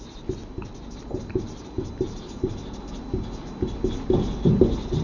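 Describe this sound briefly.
Marker pen writing on a whiteboard.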